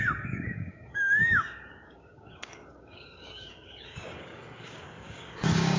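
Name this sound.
bird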